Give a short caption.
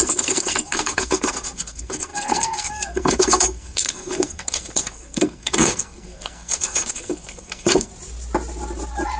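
Repeated sharp clicks and knocks of hand tools and a TV circuit board being handled, with a few short bird calls in the background.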